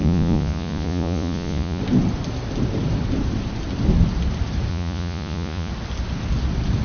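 Steady rain hissing, with low rolls of thunder swelling now and then: a thunderstorm ambience.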